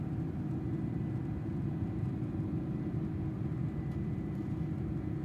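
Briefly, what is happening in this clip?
Cabin noise of a Boeing 747-400 climbing out after takeoff: a steady low drone from its General Electric CF6-80C2 turbofan engines and the airflow.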